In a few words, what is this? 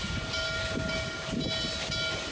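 steam locomotive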